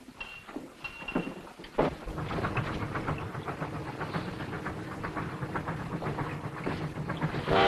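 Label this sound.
steam train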